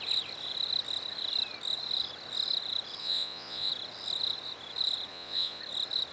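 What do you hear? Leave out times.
Crickets chirping in a steady, fast pulsing trill, with a few faint short falling notes now and then.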